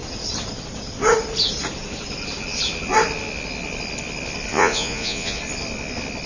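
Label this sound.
dog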